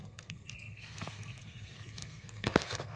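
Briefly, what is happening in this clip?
Open wood fire crackling and snapping.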